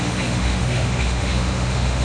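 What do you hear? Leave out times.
Birds chirping with many short, quick calls over a steady low rumble.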